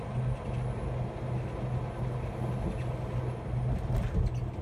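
Road noise and engine drone inside a truck cab at highway speed, with a low hum that swells and fades about twice a second. A few low thumps come about four seconds in.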